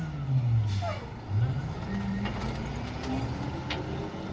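International rear-loader garbage truck's diesel engine drops from a high rev to idle, then revs up with a steadily rising pitch as the truck pulls away. A short sharp sound comes about a second in.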